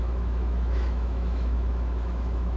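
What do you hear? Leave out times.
Steady low hum, like a fan or appliance motor running.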